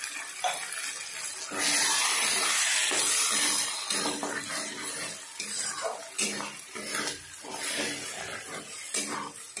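Metal spatula scraping and clinking against a kadhai while scrambling eggs into cooked Malabar spinach (pui saag), with sizzling from the hot pan that swells for a couple of seconds about one and a half seconds in.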